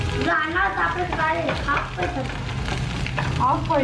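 Scrambled eggs sizzling in a non-stick frying pan, stirred and scraped with a wooden spatula in short repeated strokes. Voices come through briefly over it, about half a second in and again near the end.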